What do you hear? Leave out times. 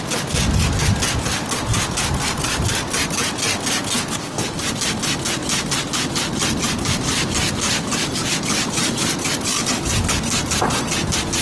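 Hand-held trigger spray bottle squeezed over and over, misting a water-based protectant dressing onto a wet engine bay.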